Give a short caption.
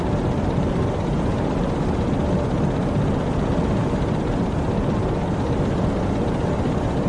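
Diesel engines in a U-boat engine room running steadily: a loud, dense, unchanging drone with a faint hum of steady tones in it.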